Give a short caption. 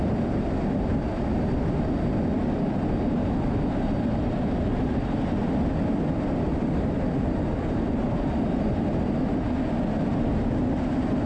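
Steady drone of a C-130J Super Hercules's turboprop engines and propellers mixed with rushing wind, heard from inside the cargo hold with the rear ramp open in flight.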